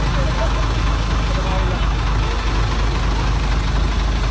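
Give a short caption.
A vehicle engine idling in a steady low rumble, with indistinct voices of people talking over it.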